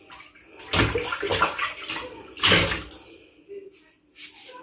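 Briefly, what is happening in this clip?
Dishwater splashing and sloshing in a stainless steel sink in three loud spells as utensils are washed.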